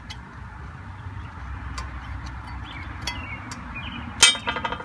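Light clicks and taps of hands working on a John Deere 4440's air-conditioning compressor and its belt. About four seconds in comes one sharp metallic clank that rings briefly.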